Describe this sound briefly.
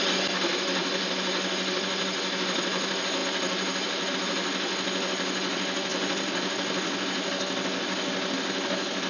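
Metal lathe running steadily while a tool takes a facing cut across the face of a large steel flange: a constant machine hum under the continuous scraping of the cut.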